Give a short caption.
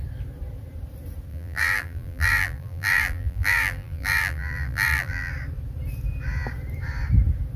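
A crow cawing.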